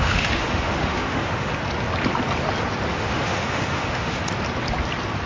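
Steady rush of wind and rippling water, with a few faint clicks.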